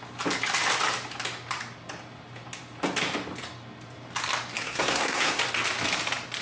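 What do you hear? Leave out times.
Silver foil bag around a laser printer toner cartridge crinkling and crackling as hands pull the cartridge out of it, in uneven spells with short pauses.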